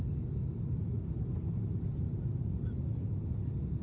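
Airliner cabin noise on final approach: a steady, loud, low rumble of engines and air rushing over the wing with its flaps extended.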